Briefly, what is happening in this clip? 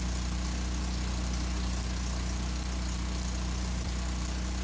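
Engine-driven stick welder running steadily under the load of the arc: a low engine hum with the crackling hiss of a stick electrode laying a bead on steel.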